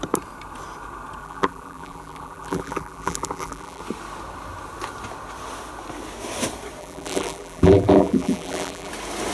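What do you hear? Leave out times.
Hoover Optima OPH714D front-loading washing machine tumbling a load of towels in its pre-wash.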